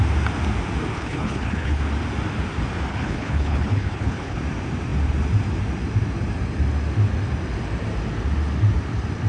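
Steady rush of sea surf, with wind gusting on the phone's microphone in low rumbling buffets every second or two.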